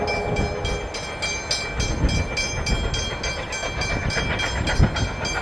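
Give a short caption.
Steam locomotive hauling a passenger train, its exhaust beating rhythmically as it works towards the crossing.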